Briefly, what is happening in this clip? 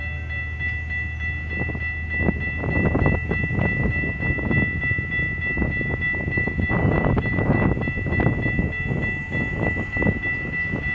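Metrolink bilevel passenger cars roll over the grade crossing with a low rumble and wheel clatter that fades as the train pulls away.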